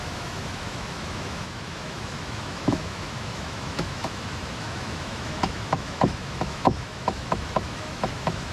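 A run of sharp knocks, about two to three a second, over a steady rushing noise, with a single knock about two and a half seconds in before the run starts.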